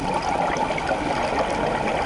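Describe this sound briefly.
Underwater ambience heard through a camera housing.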